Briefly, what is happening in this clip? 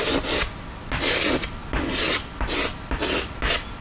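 Handwriting on paper: a long run of short, irregular scratchy strokes with small ticks.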